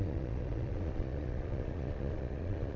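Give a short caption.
Suzuki GSX-R1000 K7's inline-four engine running steadily while the motorcycle is ridden.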